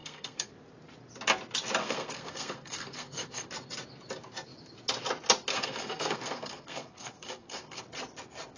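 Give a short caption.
Ratchet tool clicking in quick runs as screws are backed out.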